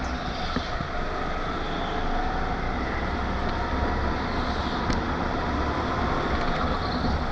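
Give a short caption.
Onboard sound of an indoor rental kart racing: its engine runs hard, pitch rising and falling with the throttle through the corners, over a low rumble.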